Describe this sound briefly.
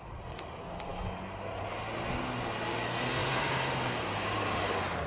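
Jeep Grand Cherokee WK2's diesel engine working under load in mud.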